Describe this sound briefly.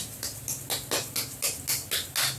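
Hands patting and pressing a ball of sweet maida dough flat between the palms to shape a tikiya.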